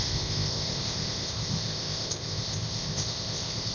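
Steady outdoor background hum and hiss with no distinct event, broken only by two faint clicks a little past the middle.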